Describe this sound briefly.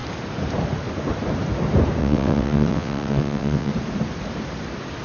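Steady rain with thunder rumbling.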